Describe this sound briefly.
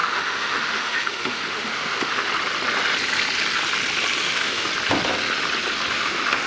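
Floured fish shallow-frying in hot oil in a skillet: a steady sizzle, with a few short taps and scrapes of a spatula as the pieces are turned.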